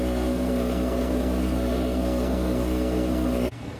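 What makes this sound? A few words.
motorcycle engine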